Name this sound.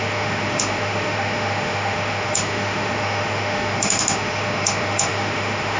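computer mouse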